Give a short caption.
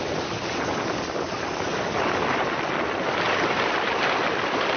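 Steady rush of wind on the microphone and churning wake water behind a motorboat running at towing speed.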